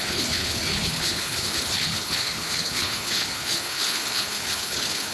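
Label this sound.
machine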